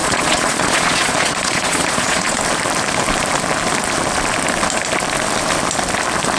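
A pan of Manila clams and cherry tomatoes boiling over high heat in a butter and cooking-wine broth: a steady bubbling with many small crackling pops.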